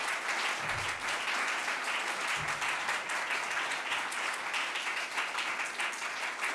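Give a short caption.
Audience applauding: many hands clapping together in a dense, even patter.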